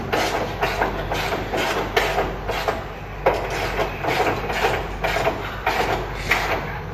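Irregular clattering and scraping from hand tools and parts being worked on in a car's engine bay, a few knocks a second, over a steady low workshop hum.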